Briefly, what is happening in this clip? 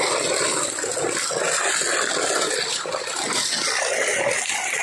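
Water splashing and sloshing as a net full of live fish is hauled against the bank, with fish flapping in the mesh. Irregular, crackly splashing with no steady rhythm.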